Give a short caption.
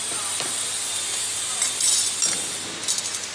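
Workshop sounds of metal tools and evaporator cores being handled on a workbench.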